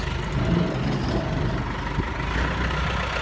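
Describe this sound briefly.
A vehicle engine idling with a steady low hum, most likely the pickup truck that is about to be pulled forward. Clothing rustles against the microphone.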